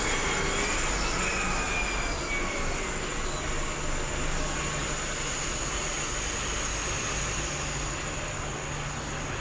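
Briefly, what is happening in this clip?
Road traffic on a city street: buses and a truck running and passing, with a steady low engine hum throughout.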